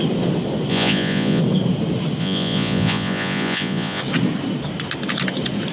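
Crickets chirping in a steady, pulsing high trill. A few sharp clicks cut in, the loudest about three and a half seconds in and another near the end.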